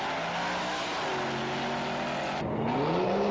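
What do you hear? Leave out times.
Drag racing cars' engines revving hard and accelerating down the strip one after another, the pitch climbing and dropping again with each gear change.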